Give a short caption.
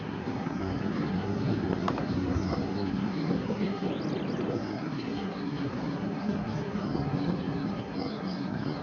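Small birds chirping over and over above a steady distant rumble of a Boeing 787's jet engines.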